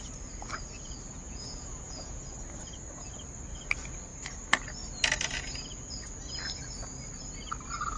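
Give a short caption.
Crickets chirring in a steady high drone.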